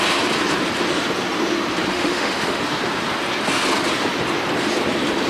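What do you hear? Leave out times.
Freight train of covered hopper cars rolling slowly past, wheels clicking over rail joints in an uneven stream.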